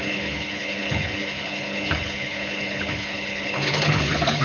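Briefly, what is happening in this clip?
Washer-dryer drum motor starting up and turning the load.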